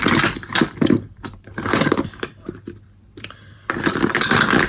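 Irregular clicks and clatter of small plastic makeup items being handled and rummaged through. They pause for about a second midway, then come thick again.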